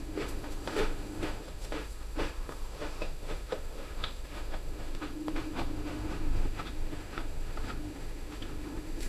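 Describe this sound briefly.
Close-up chewing of a battered cod bite.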